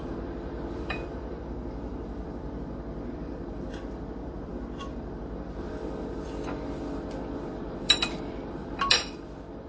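A metal utensil clinking and scraping against a glass baking dish while cutting into a pan of brownies: a few light clicks, then two sharper clinks near the end.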